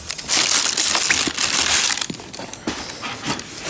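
Wrapping tissue paper rustling and crinkling as a new sneaker is handled and turned, busiest in the first two seconds, then dying down to light rustles.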